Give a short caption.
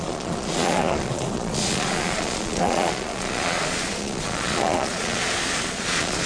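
Steady downpour of rain and hail on pavement.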